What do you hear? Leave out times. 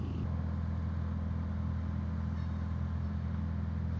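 Fire-brigade pump engines running steadily, a deep even hum, as they pump out floodwater through fire hoses.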